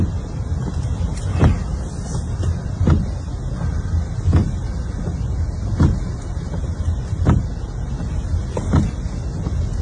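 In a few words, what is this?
windshield wiper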